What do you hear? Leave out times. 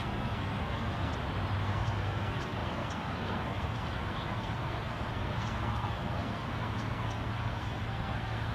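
Steady outdoor background noise with a low hum of distant road traffic.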